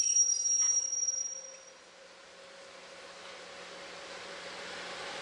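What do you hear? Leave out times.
GB Railfreight class 73 locomotive and its rake of rail-head treatment water tank wagons passing.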